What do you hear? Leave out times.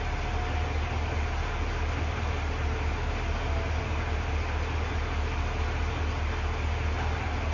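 1965 Cadillac Eldorado's 429 V8 idling with a steady low hum while the power convertible top folds down and rises again.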